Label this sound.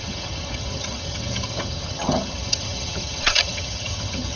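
ratchet wrench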